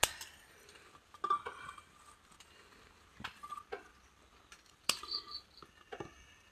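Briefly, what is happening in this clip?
Garden scissors snipping through plant stems.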